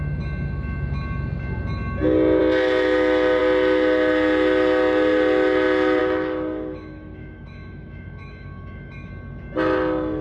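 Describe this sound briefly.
Locomotive air horn sounding the grade-crossing signal of two long blasts, one short and one long, over the rumble of a passing train.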